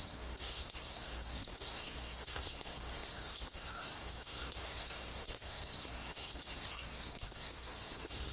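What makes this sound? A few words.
hummingbird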